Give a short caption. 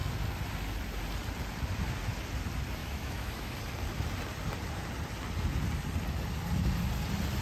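Heavy rain falling steadily, with a low rumble rising and falling underneath.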